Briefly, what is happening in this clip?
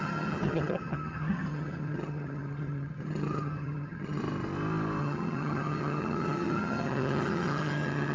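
Yamaha RXZ two-stroke single-cylinder motorcycle engine heard while riding.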